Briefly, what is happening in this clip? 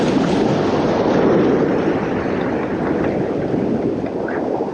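Steady rush of ocean surf washing against a rock ledge, mixed with wind on the microphone.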